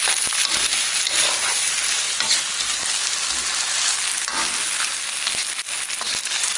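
Flat rice noodles, cabbage, bean sprouts and prawns sizzling steadily in a hot wok as a spatula stirs and tosses them, with scattered scrapes and taps of the spatula against the pan.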